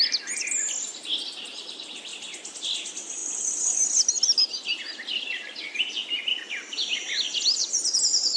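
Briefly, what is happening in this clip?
Many birds chirping and calling at once in a busy chorus of overlapping high chirps and quick sweeping whistles, with a steady high trill now and then.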